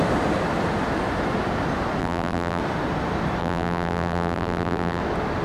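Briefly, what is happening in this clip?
Metro-North electric commuter train running close by, with steady rumble and motor hum.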